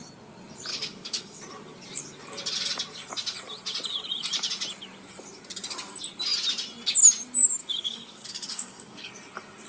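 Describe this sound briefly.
Small birds chirping and singing throughout, with frequent brief rustles.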